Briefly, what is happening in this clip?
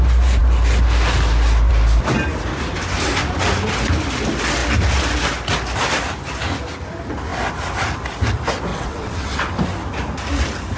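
Knife slicing and chopping beef on a wooden cutting board: irregular taps of the blade on the wood between soft rubbing strokes through the meat.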